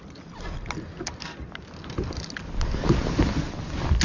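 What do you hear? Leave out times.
Fishing reel being cranked, its gears giving a run of small clicks.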